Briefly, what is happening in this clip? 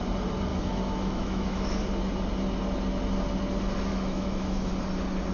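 Scania K230UB city bus heard from inside the passenger cabin while driving: a deep engine and road rumble with a whine that slowly rises and falls as the bus speeds up and slows.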